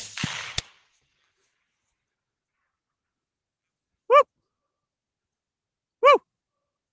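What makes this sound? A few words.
gunshot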